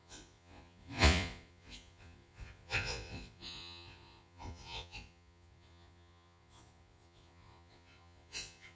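Metal knife and fork clinking and scraping on a plate while cutting a slice of bread topped with ham and salami. Scattered sharp clinks and short scrapes, the loudest about one and a half seconds in and a cluster near the end.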